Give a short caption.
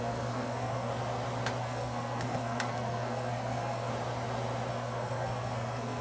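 A steady fan hum in a kitchen.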